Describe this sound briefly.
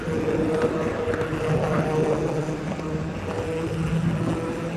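O gauge model train running on the track: a steady electric motor hum over the rumble of wheels on the rails.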